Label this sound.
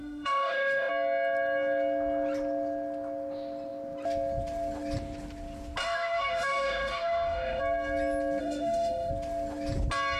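bell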